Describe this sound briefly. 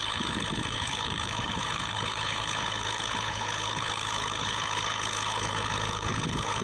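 Kubota M6040SU tractor's diesel engine running steadily under load as the tractor works the soil, growing louder over the first two thirds, with occasional knocks.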